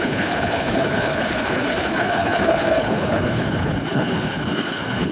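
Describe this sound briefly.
JR East E233-2000 series electric commuter train running into a station.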